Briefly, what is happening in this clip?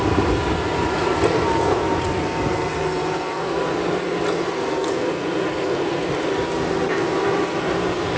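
Hitachi crawler excavator at work, its diesel engine running steadily with a steady whine as it digs and swings the bucket.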